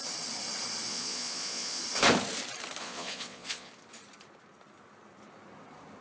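Airsoft pyrotechnic grenade's fuse hissing and spitting sparks, then the grenade goes off with one sharp bang a little over two seconds in. A few faint clicks follow.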